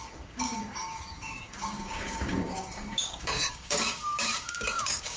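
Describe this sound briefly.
Home cooking sounds: utensils clicking and clinking against a wooden chopping board, bowls and pans, with food sizzling as it fries in a pan.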